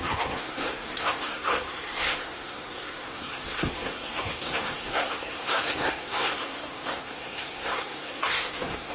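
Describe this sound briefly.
A puppy playing on a bed, making short, irregular dog noises while it scrabbles on the rustling bedsheet.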